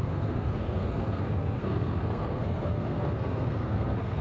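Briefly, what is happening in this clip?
Motorcycle cruising steadily at highway speed: a constant low engine drone under steady wind and road noise.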